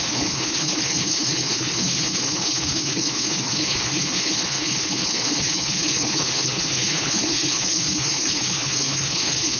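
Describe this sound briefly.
Chicken pieces sizzling in a stainless steel frying pan, over a steady low hum.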